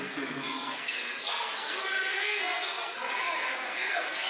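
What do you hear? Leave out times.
Game sound of a basketball game in a large gym: a ball bouncing on the hardwood floor again and again, under the indistinct shouts and chatter of players and spectators.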